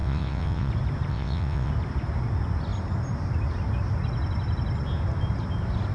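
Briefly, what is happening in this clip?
Outdoor ambience: a steady low rumble of outdoor noise.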